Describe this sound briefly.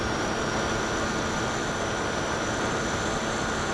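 Zeta Science FX-79 flying wing's electric pusher motor and propeller.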